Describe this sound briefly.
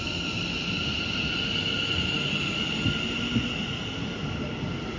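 Class 701 Aventra electric multiple unit pulling away from a station. Its traction motors whine in a pitch that climbs as it gathers speed, while the wheels click rhythmically over rail joints as the carriages pass.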